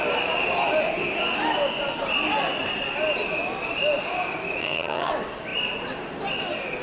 Taranto, Italy - Rally against industrial pollution
Public rally against the pollution created by the ILVA steelworks and ENI petrochemical plant and its link with the rising cases of cancer among the population. The two factories occupies an area that is approximately twice the one occupied by the nearby city of Taranto. This rally was one of the firsts after years of silent witnessing.
Recorded with Zoom H4N
Taranto TA, Italy, 27 April 2008